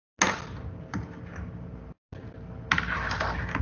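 A few sharp clicks and light taps at a computer, heard through a video-call microphone that lets sound in about half a second in and cuts it to dead silence for a moment just after two seconds.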